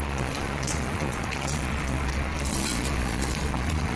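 Construction-site background: a steady low rumble with a few scattered sharp clicks and knocks.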